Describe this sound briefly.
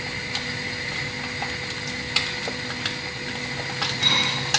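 A table knife spreading soft spreadable cheese on a slice of sandwich bread.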